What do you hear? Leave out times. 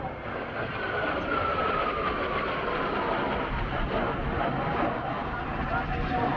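A formation of Kawasaki T-4 jet trainers of the Blue Impulse team passing overhead.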